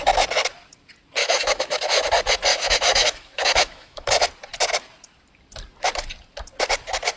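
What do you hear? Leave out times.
Pencil drawing fast on paper: rapid scratchy strokes in bursts separated by short pauses.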